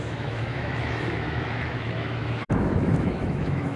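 Zlin 142 light aircraft flying past in formation, their six-cylinder inline piston engines and propellers droning steadily. The sound drops out for an instant a little past halfway and comes straight back.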